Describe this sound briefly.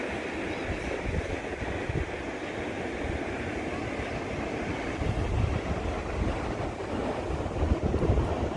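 Ocean surf breaking and washing up a sandy beach, a steady rushing sound.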